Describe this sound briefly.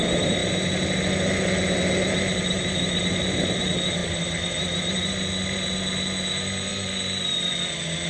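Homebuilt Aeroquad quadcopter's electric motors and propellers whirring steadily, heard from a camera mounted on its frame. The pitch wavers up and down now and then as the motors change speed.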